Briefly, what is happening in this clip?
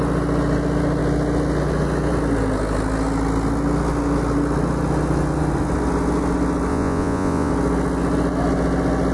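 1974 Hymac 570 tracked excavator running steadily while digging.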